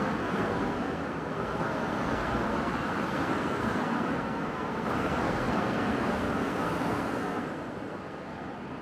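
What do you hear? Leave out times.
City street traffic noise.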